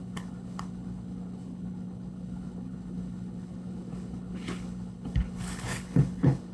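Pancakes and plates being handled on a kitchen counter over a steady low hum: a few faint clicks, soft rustling handling sounds, then two sharp knocks close together near the end.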